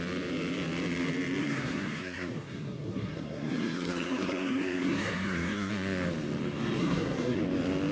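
Motocross bike engines revving, their pitch rising and falling as the bikes ride the track. The sound cuts off suddenly near the end.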